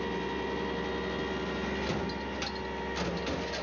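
Semi-truck diesel engine running steadily at a raised idle of about 1200 rpm with the PTO hydraulic pump engaged, a constant drone. From about two seconds in, a quick run of sharp metallic clicks and clanks as the tanker's rear valves and hose fittings are worked by hand.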